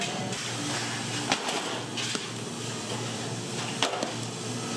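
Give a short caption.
Bakery kitchen work: a steady machine hum under scattered, irregular knocks and clatter.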